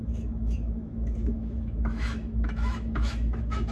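Chef's knife blade scraping chopped fennel and parsley across a plastic cutting board, to gather the herbs into a jar of dressing. There are a few light strokes at first, then several longer, louder scrapes from about two seconds in.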